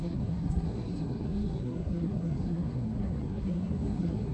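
Boeing 737-800 heard from inside the cabin while taxiing: its CFM56-7B engines running at idle, a steady low hum with a constant drone tone.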